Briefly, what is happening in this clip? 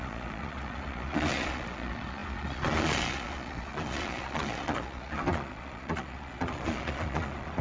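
Mack garbage truck with an automated side-loader arm: the diesel engine runs steadily under repeated air-brake hisses and clanks as the hydraulic arm grabs, lifts and dumps a wheeled trash cart.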